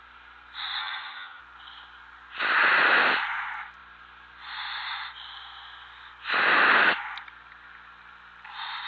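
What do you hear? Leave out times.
A helmeted commercial diver breathing through the helmet's demand regulator, heard over the dive communications.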